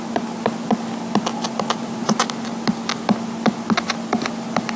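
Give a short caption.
Stylus tip ticking on an iPad's glass screen as words are handwritten.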